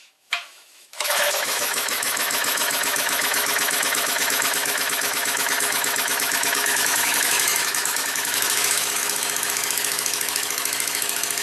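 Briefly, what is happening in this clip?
1973 Briggs and Stratton edger's small single-cylinder engine being started: a couple of short bursts.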